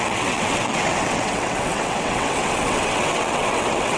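Sea surf: waves breaking over low shoreline rocks and washing up the sand, a steady rushing wash.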